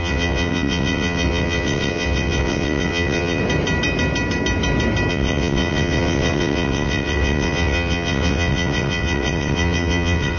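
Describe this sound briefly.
Vintage mechanical railroad crossing bell ringing fast and steadily, over the continuous low rumble of freight cars rolling through the crossing.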